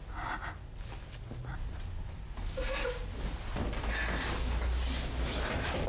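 Breathy gasps and whimpers, several short uneven breaths that grow louder toward the end, over a steady low rumbling drone.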